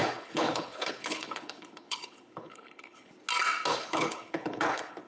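Sharp metal clinks and knocks as a knockout is struck and worked out of a square steel electrical box with hand tools, the box ringing briefly after the harder hits.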